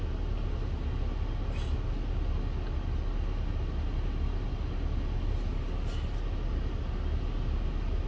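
Steady low rumble inside a car's cabin, from the car running. Two faint, brief ticks come about one and a half and five and a half seconds in.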